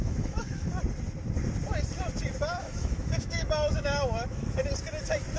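Steady rushing, rumbling noise of a rider sliding fast down an enclosed metal tube slide. Short wordless exclamations from the rider come about one and a half and three and a half seconds in.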